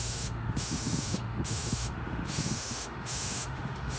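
Aerosol spray paint cans hissing in about five short bursts, each well under a second with brief gaps between, as paint is sprayed onto the surface of water in a tub.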